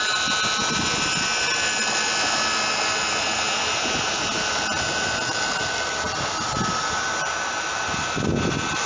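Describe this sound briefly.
Three electric brushless motors of a radio-controlled Junkers tri-motor model (E-flite 10-size) whining as the model taxis on its propellers.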